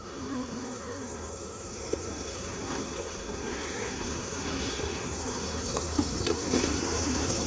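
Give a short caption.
Honeybees buzzing, the buzz growing steadily louder as the hive is opened and a brood frame is pried up, with a few faint clicks of the hive tool on the wooden frames.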